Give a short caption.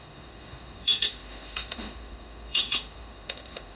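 A spoon clinking against a tub and a blender jar as three spoonfuls of chili purée are scooped and tapped off.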